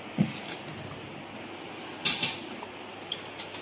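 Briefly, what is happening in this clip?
Small clicks and knocks of a washing machine's plastic-and-metal tap adapter being handled and worked apart by hand.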